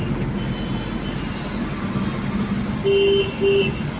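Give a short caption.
Steady road and engine noise inside a moving car's cabin.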